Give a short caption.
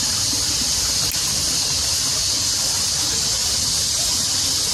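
Steady high-pitched insect chorus, with two sharp clicks of pruning shears snipping orchid roots.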